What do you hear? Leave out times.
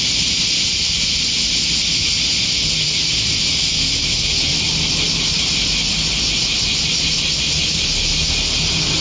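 Steady high-pitched outdoor hiss, even throughout, with a faint low hum that comes and goes beneath it.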